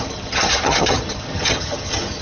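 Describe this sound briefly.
Sanding belt being handled and draped over a wooden spar on a spar lathe.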